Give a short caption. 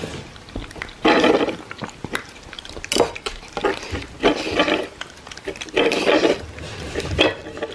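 Shiba Inu dog eating stew from a stainless steel bowl: wet licking and chewing in irregular bursts.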